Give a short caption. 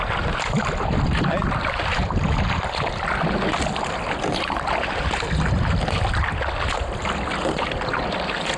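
Water rushing and splashing along the hull of a kayak under way, picked up close to the deck, full of small crackling drips and splashes.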